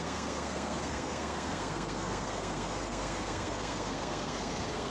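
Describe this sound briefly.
Small creek rushing steadily over a low cascade of fallen logs, an even, unbroken water noise.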